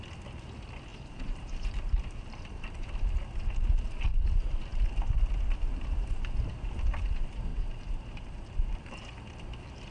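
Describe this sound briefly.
Salmon fillet sizzling and crackling in a foil pan on a barbecue grill: a steady hiss dotted with small pops.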